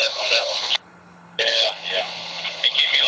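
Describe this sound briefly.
Railroad two-way radio chatter coming over a scanner: tinny, clipped voice transmissions that cut in and out abruptly, with short gaps of quieter background between them.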